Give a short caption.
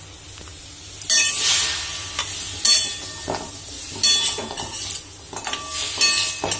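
A spatula scraping and knocking against a metal kadai as lumps of jaggery are stirred in the hot pan, some knocks ringing briefly. A light sizzle runs under it as the jaggery begins to melt.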